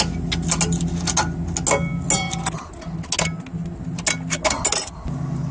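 Thin steel brake-pad abutment clips being pried and worked off a caliper bracket with a metal pick: a quick run of sharp metallic clicks and clinks, one ringing briefly about two seconds in.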